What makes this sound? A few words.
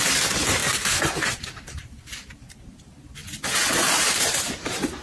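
tissue paper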